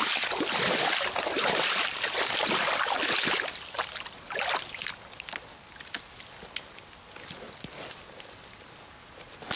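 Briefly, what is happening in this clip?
Rubber boots wading through shallow running water.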